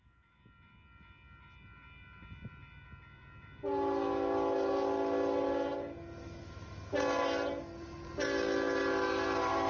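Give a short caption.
Freight locomotive air horn, a five-chime horn labeled a Nathan Airchime K5HL, though the labels may be wrong. It sounds two crossing sequences, each a long blast, a short blast and a long blast.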